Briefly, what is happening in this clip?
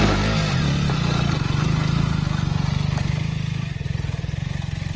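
KTM RC sportbike's single-cylinder engine revving as the bike climbs over rocks.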